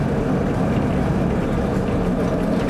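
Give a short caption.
Ex-Philadelphia 1947 PCC streetcar running along street track, heard from inside the car, with a steady running noise and a motor whine that rises and falls in pitch.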